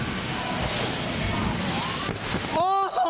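Mini scooter wheels rolling and rumbling on a ramp, then one sharp bang about two seconds in as the rider crashes a flare attempt, followed by a short cry.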